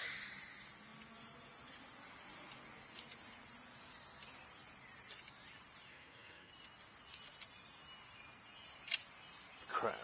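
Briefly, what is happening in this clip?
Cicadas singing in a steady, continuous high-pitched drone.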